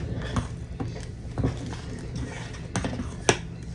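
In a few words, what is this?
spoon and pot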